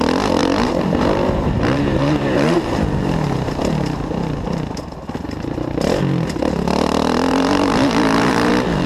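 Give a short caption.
Kawasaki KX450F's single-cylinder four-stroke engine under load on a motocross track, its note climbing and dropping repeatedly as the throttle is opened and shut through corners and straights.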